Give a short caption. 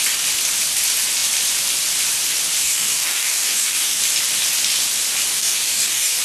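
Heavy rain falling steadily: an even hiss, with scattered drop ticks.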